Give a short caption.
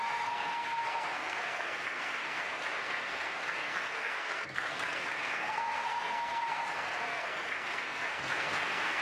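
Crowd applauding steadily, a dense clapping that goes on without a break.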